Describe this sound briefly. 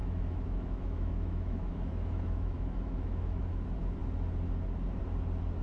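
Onboard noise of a GWR Class 166 Turbo diesel multiple unit under way: a steady low drone from its underfloor diesel engines, with running noise from the wheels on the track.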